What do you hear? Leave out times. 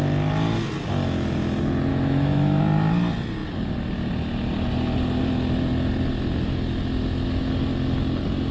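Vehicle engine accelerating.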